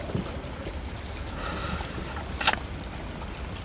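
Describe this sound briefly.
Wet slurping and sucking as a saucy strip of stewed pork intestine is drawn from chopsticks into the mouth.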